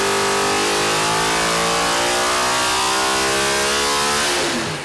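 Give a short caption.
Chevrolet R07 NASCAR V8, naturally aspirated on two Holley four-barrel carburetors and running through open racing headers, on an engine dyno.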